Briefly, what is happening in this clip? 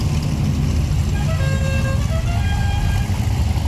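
Loud, steady low rumble of cruising car engines rolling past at low speed.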